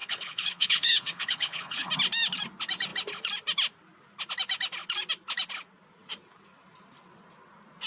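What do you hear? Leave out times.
Zebra finches calling.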